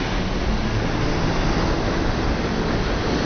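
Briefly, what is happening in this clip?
Sea waves breaking and washing onto the shore, with wind buffeting the microphone.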